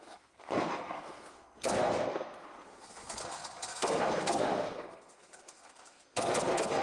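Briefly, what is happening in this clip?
AR-15-style rifle with iron sights fired in rapid strings of several shots, with short pauses between strings, each shot echoing.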